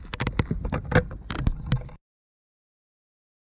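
Close, irregular knocks and scuffs, several sharp ones among them, over a low rumble; the sound cuts off to dead silence a little after one and a half seconds in.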